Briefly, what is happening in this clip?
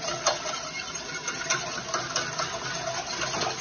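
Wire whisk clicking and scraping rapidly against the sides and bottom of a stainless steel saucepan, beating tomato paste into stock.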